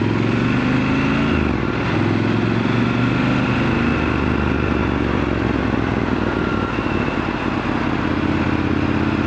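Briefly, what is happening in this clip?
Triumph Scrambler 1200 XC's 1200 cc parallel-twin engine running while the bike is ridden, heard from the rider's seat over wind and road noise. Its pitch rises and falls with the throttle and gear changes.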